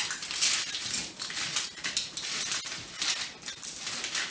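Eggshells being cracked and crunched by hand: a run of small, crisp crackles and clicks.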